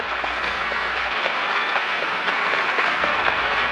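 A large crowd applauding steadily after a line of President Kennedy's 1962 Rice University moon speech, heard on the archival recording.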